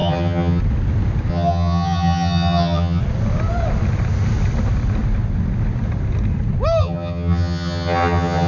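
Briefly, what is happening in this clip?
Steel launched roller coaster train running at speed, with a steady loud roar of wind and track rumble.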